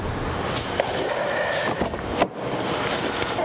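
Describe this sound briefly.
Rumbling, rubbing handling noise of a hand-held camera being carried around a car.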